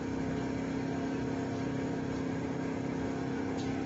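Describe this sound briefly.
A steady low electrical hum, unchanging throughout, with no speech.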